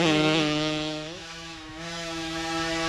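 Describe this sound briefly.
Mini dirt bike engines revving.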